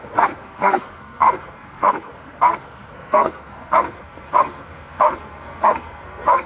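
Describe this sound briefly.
Giant schnauzer barking at a trial helper in a hiding blind, the hold-and-bark of IPO protection work.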